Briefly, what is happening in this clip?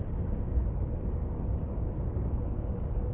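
Steady low rumble of city street traffic with a faint steady hum in it.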